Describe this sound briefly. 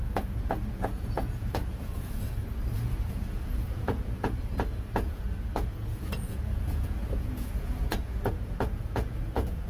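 Meat cleaver chopping roast meat on a chopping block: sharp strikes in quick runs with short pauses between. A steady low rumble runs underneath.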